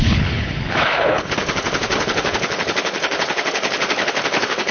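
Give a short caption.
Fully automatic rifle fire from an AK-pattern rifle with a drum magazine.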